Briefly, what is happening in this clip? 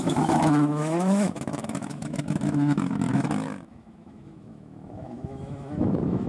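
Ford Puma Rally1 rally car's 1.6-litre turbocharged four-cylinder engine, driven hard on gravel. The revs climb and drop again and again through gear changes, over a noisy hiss.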